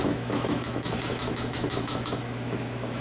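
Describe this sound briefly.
Wire whisk beating powdered-sugar chocolate icing in a stainless steel saucepan, its wires clinking and scraping against the pan's sides and bottom.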